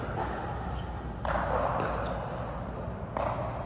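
Pickleball paddles striking a hard plastic ball: a few sharp pops, the loudest about one and a half seconds in, each ringing on in the echo of a large indoor hall.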